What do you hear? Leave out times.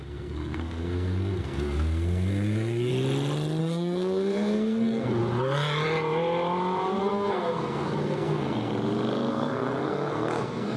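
Sports car engines accelerating hard: an engine note climbs in pitch again and again as it pulls through the gears.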